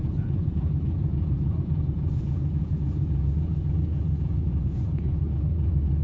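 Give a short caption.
Leyland National Mark 1 single-decker's rear-mounted diesel engine running steadily at low revs, a deep even drone heard from inside the bus saloon.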